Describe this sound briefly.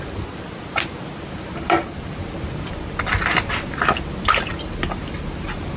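Metal tongs clicking and tapping against a plastic tub and container while lifting wet slices of pickled yellow radish. A few separate sharp clicks come first.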